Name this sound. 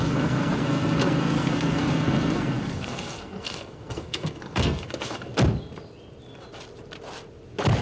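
car door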